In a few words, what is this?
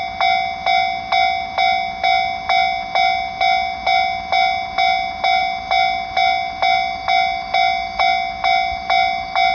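crossing bell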